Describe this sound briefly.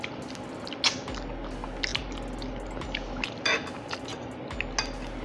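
Eating at close range: chewing and mouth sounds, with a fork clicking and scraping on a plate.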